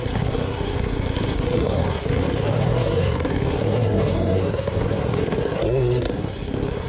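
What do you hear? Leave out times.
2018 KTM 250 EXC two-stroke dirt bike engine revving hard in repeated bursts, the pitch climbing and dropping as the rider feathers the throttle to claw up a rocky step. A few short knocks and scrapes come from the bike on the rocks.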